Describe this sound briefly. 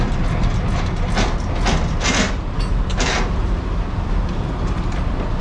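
A semi-truck's diesel engine idling, a steady low rumble.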